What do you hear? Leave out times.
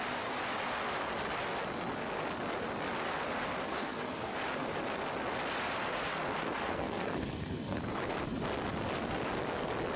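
FPV drone's motors and propellers whirring, with heavy rushing air noise on its onboard camera microphone.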